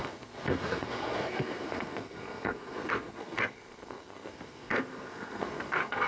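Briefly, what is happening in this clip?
Metal exhaust header pipes and flanges being worked into place against the engine's exhaust ports and studs: scattered sharp clinks and knocks.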